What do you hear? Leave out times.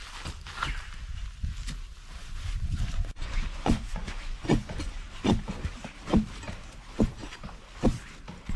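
A hand digging tool striking and scraping into earth and roots. The strokes are uneven.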